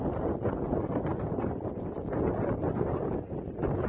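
Strong wind buffeting a phone's microphone: a loud, uneven rumble of noise that rises and falls in gusts, easing briefly near the end.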